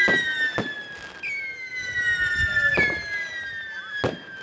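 Vuurwerk siren rockets whistling in flight: several overlapping whistles, each starting high and sliding slowly lower, with fresh ones starting about one and a half seconds in and again about three seconds in. Four sharp bangs and bits of crackling from the rockets bursting break across the whistling.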